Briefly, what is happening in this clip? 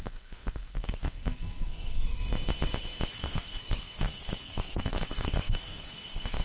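Microphone handling noise with wind buffeting: irregular thumps, crackles and low rumble as the camera is moved about and set down on a rock slab.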